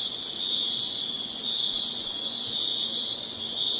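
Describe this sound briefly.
A steady, high-pitched chorus of insects shrilling without a break.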